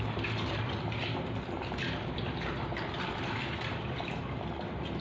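Pot of chicken and vegetable soup simmering, bubbling with small scattered pops and ticks over a steady low hum.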